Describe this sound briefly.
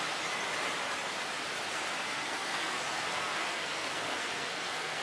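Jet engines of a Boeing 737 Next Generation airliner landing and rolling out: a steady rushing roar that swells gently without clear single events.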